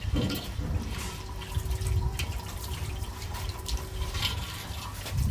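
Water running from a tap over a terracotta water pot as it is rinsed and rubbed by hand, with irregular splashing and trickling.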